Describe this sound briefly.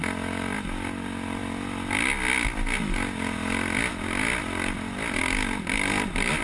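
Yamaha YZ450F four-stroke single-cylinder dirt bike engine revving hard and unevenly under load on a steep climb, heard from a camera on the bike, with many sharp knocks and clatter from the bike over rough ground.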